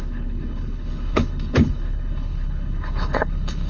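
BMW 435d's 3.0-litre straight-six diesel idling, heard as a steady low hum inside the cabin. Two sharp clicks about one and a half seconds in, the second louder, and a few faint ticks near the end come from hands and camera knocking about the centre console.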